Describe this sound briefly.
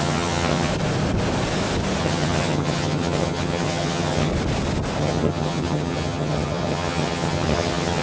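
Steady rush of water and wind buffeting the microphone aboard a moving river passenger boat, with the low, even drone of the boat's engine underneath.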